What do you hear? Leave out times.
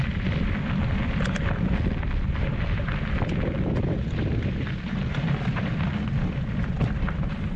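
Wind buffeting the microphone of a camera on a moving mountain bike, a heavy low rumble, with the tyres running over a dry dirt and gravel trail and scattered clicks and rattles from the bike.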